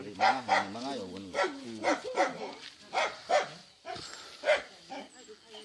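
A dog barking, about eight short barks at uneven intervals, with people's voices alongside.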